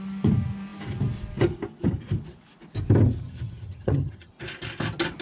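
Plywood panels knocking and bumping against a wooden cabinet frame as they are fitted: a string of separate thumps, the loudest about three seconds in, then a quick run of light clicks and taps near the end.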